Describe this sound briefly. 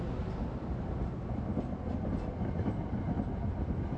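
NJ Transit passenger coaches rolling past at close range as the train pulls away and picks up speed.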